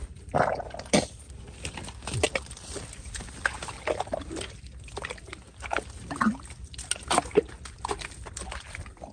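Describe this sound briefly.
Bare feet squelching and sucking in soft, wet mangrove mud as a man walks, with irregular wet pops and clicks.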